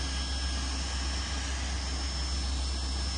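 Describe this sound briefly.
Cordless drill spinning a wire brush against a tractor's steel wheel rim, scrubbing off surface rust and roughening the metal for paint.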